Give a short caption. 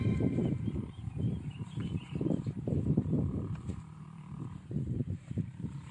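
Wind buffeting the microphone in irregular low rumbling gusts, over the faint steady running of a tractor engine working the field some way off.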